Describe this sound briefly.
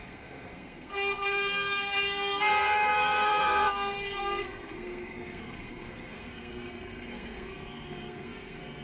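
Coaches driving slowly past in a protest convoy with engines running, honking their horns.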